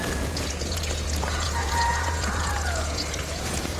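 Herbal hair oil with hibiscus leaves sizzling quietly in a steel pot, a faint steady crackle. A chicken calls in the background from about one and a half seconds in, one drawn-out call lasting over a second.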